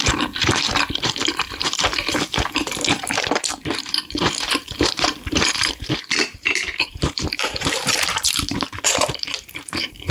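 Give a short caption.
Close-up chewing of spicy seafood.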